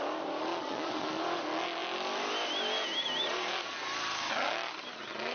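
Off-road race truck's engine revving hard at full throttle, its pitch climbing as it speeds up the dirt road and passes close by near the end. A short warbling whistle sounds about halfway.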